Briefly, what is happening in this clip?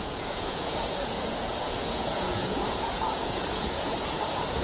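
Several swimmers swimming butterfly in a pool, their splashing a steady rushing water noise.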